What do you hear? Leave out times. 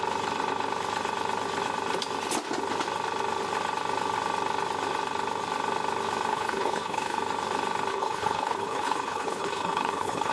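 Small BTM lathe running while turning a brass workpiece: a steady machine hum with clanking from the lathe motor's bearings.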